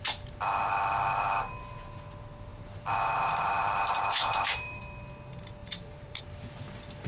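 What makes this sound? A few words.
telephone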